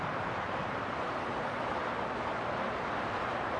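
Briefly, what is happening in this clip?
Jet engines of a Boeing 787 airliner at taxi power, a steady even roar as the plane rolls slowly toward the listener.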